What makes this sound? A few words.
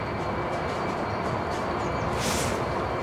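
freight train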